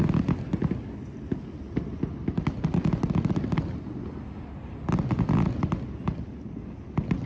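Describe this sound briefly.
Aerial fireworks display going off in rapid volleys.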